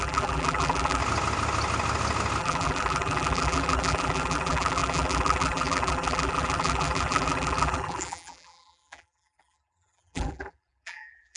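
A 2002 Ford 7.3 Powerstroke V8 turbodiesel idles loudly and steadily, running rough on one bank because a failed No. 8 injector has shut that whole bank down. About seven and a half seconds in, the engine cuts off suddenly. It is followed by a few sharp clicks and one knock.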